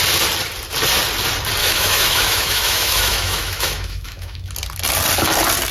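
Parcel packaging being opened and handled: rustling and crinkling for about four seconds, a short lull, then more rustling.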